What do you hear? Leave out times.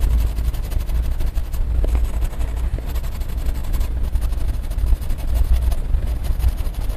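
Coloured pencil shading on colouring-book paper: a soft, quiet scratching of many small, quick strokes.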